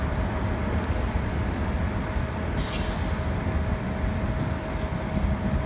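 Diesel transit bus rumbling as it rolls slowly into a stop, with a steady whine throughout. A little after halfway comes a short hiss of air, typical of the bus's air brakes.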